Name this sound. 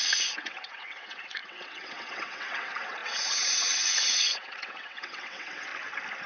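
scuba regulator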